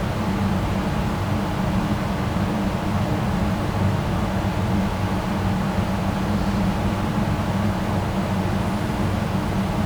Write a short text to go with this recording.
heating system of the protestant church, presbyter tidying up the church, the city, the country & me: october 15, 2011